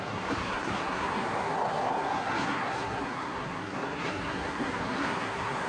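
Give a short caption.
Freight train of covered hoppers and tank cars rolling slowly past.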